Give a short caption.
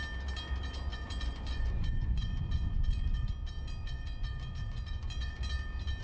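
A pair of teardrop grade-crossing bells ringing fast and steadily over a steady low rumble.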